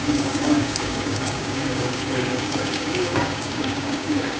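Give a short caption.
Hash browns frying in hot oil in a pan: a steady sizzle with small crackles throughout.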